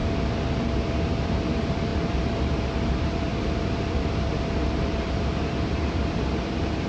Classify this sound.
Soundscapes > Urban